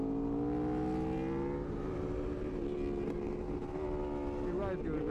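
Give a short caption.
Aprilia RSV4 Factory's V4 engine at road speed, its pitch rising and falling again and again as the throttle is rolled on and off through a run of curves, with wind noise over it.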